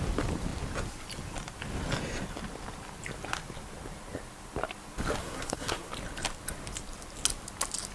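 Close-miked biting and chewing of chili prawns eaten in their shells, with many short, sharp crackly clicks through it.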